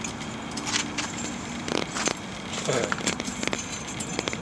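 Steel crucible tongs clinking and scraping against a hot crucible and the rim of a small propane furnace: a string of sharp metallic clicks and knocks as the crucible is gripped.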